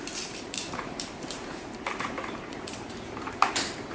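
Small plastic balls of a Hungry Dino game clicking faintly against each other and the plastic board as they are picked out by hand and counted: a few scattered light clicks, with a sharper one about three and a half seconds in.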